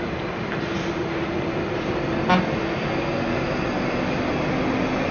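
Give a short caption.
Heavy diesel trucks crawling slowly round a steep hairpin bend, their engines droning steadily one after another.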